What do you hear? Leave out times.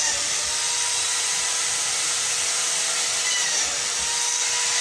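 Electric power tool motor starting up and climbing to full speed as a steady high whine with a hiss.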